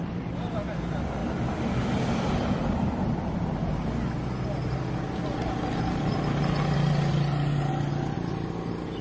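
Street traffic with motor scooters passing close by on a cobbled road, their engines swelling and fading, loudest about seven seconds in.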